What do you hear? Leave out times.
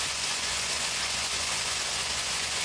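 Crinkle-cut french fries frying in hot oil in an electric deep fryer: a steady sizzle that holds at one level throughout.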